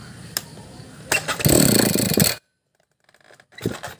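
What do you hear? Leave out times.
Stihl MS 310 chainsaw's two-stroke engine, fitted with a non-original replacement carburettor.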